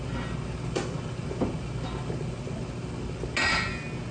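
A few light knocks, then a louder clatter with a brief ringing tail about three seconds in: kitchenware being handled and set down.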